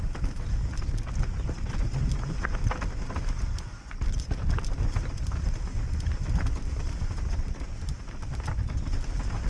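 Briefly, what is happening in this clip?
Mountain bike descending a rough, rocky trail: a continuous low rumble of tyres over rock and dirt with dense, irregular clattering from the chain and frame as the bike hits the bumps.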